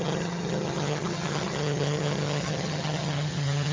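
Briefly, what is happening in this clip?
Off-road 4x4's engine revving hard while its chained tyres spin in deep snow.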